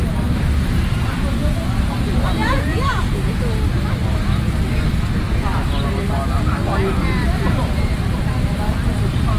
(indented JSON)
{
  "title": "文昌公園, East Dist., Chiayi City - in the Park",
  "date": "2017-04-18 09:53:00",
  "description": "in the Park, Traffic sound, Bird sound, The voice of the market",
  "latitude": "23.48",
  "longitude": "120.46",
  "altitude": "42",
  "timezone": "Asia/Taipei"
}